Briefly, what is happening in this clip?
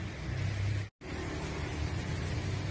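Steady outdoor street ambience with road traffic noise and a low rumble.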